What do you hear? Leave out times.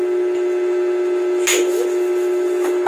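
Sections of a weighted hula hoop clicking together as they are snapped into their push-button joints.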